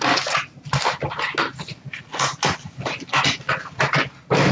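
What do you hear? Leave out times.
Sealed hockey card packs and a cardboard hobby box being handled: irregular rustling and crinkling of pack wrappers as packs are pulled from the box and set down on a counter.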